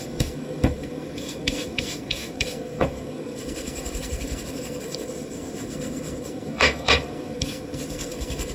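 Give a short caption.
Round foam ink-blending tool dabbing ink through a plastic stencil onto paper.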